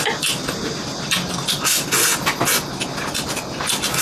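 A man eating fried noodles with chopsticks: short, irregular mouth noises of slurping and chewing, a few of them stronger near the end.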